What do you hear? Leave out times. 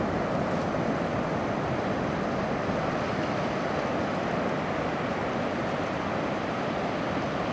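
Sea surf breaking and washing onto a sandy beach: a continuous, steady rushing noise.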